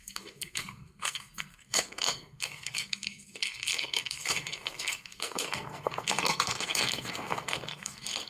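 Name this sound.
plastic packaging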